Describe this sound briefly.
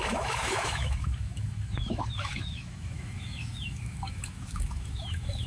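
Water splashing in a shallow muddy pool as catfish thrash at the surface for food around a hand, in two bursts.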